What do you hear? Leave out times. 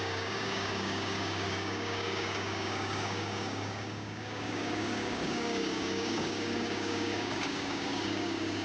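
Caterpillar 345B L Series II hydraulic excavator's diesel engine running steadily while the machine digs and swings.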